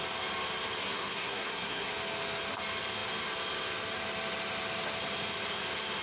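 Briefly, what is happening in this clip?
Sawmill band saw running steadily and ripping planks from a pulai log: a continuous machine noise with two steady held tones.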